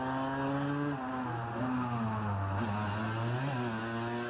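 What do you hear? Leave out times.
Racing Piaggio Ape three-wheeler engine revving hard up the hill climb, its pitch climbing and dropping again and again as it shifts through the gears.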